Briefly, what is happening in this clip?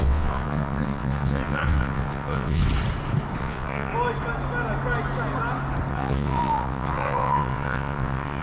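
Football match sound on an artificial-turf pitch: scattered distant shouts from the players, and now and then the sharp thud of the ball being kicked. A steady low hum runs underneath.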